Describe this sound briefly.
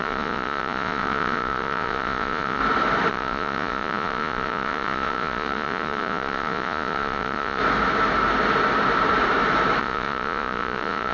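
Steady running noise of a vehicle cruising at constant speed on a highway: engine drone mixed with wind and tyre noise, with a steady whine held at one pitch.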